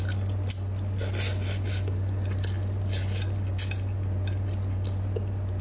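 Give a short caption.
Eating spicy braised fish: chopsticks clicking and scraping on a plate and a plastic bowl, with many short wet squishing and sucking sounds, over a steady low hum.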